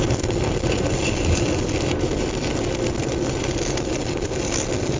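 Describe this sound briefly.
Stick-welding arc from a Weweld ARC 275 LCD inverter welder burning a 3.2 mm electrode: a steady crackling sizzle as the rod burns off.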